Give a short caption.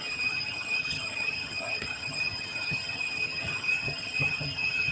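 A continuous, steady high-pitched whine, holding one pitch with a slight waver.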